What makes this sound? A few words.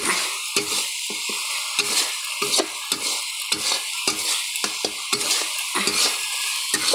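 frying food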